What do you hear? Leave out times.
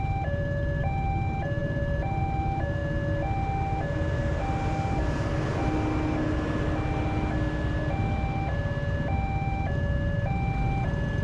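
Railway level-crossing warning alarm sounding from the signal mast's loudspeaker.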